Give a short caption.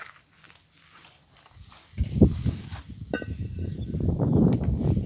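Knocks and clinks of a frying pan being set on a small charcoal stove.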